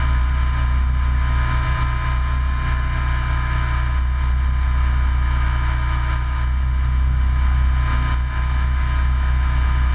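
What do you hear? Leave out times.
Radio-controlled helicopter's motors and rotors running steadily, heard from the camera it carries: a constant whine over a deep hum, its pitch wavering a little now and then.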